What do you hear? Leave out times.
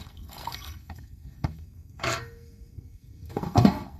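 Water being poured and splashed in short spells, with scattered clinks and knocks.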